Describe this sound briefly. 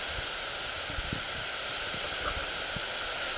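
Steady, even hiss of open-meadow outdoor ambience, with a few faint taps.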